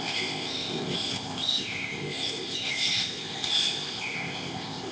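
Young long-tailed macaque giving a series of short, high-pitched squeals, each rising and falling, while being pinned to the ground by another macaque.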